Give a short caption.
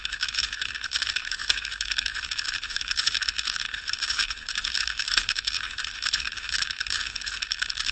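Steady, dense crackling rattle of water rushing past a towed Water Wolf underwater camera, picked up through its sealed housing, with a few faint clicks.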